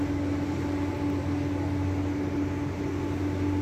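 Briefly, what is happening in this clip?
Schafberg rack railway train running with a steady engine drone: an even low hum with a constant higher tone over it, heard from on board.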